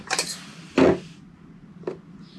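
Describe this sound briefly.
Hard plastic drill-bit case being handled, giving a handful of sharp knocks and clicks.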